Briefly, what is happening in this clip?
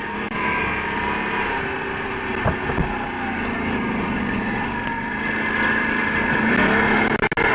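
Quad bike (ATV) engine being ridden hard over rough ground.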